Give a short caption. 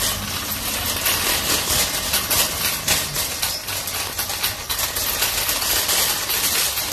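Wire shopping cart rattling and clicking steadily as it is pushed over a concrete floor.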